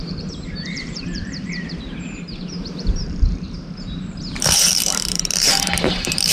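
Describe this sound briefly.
Birds chirp faintly over a low hum.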